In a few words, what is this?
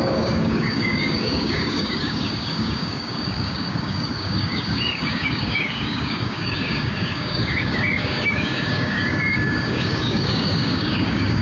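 wind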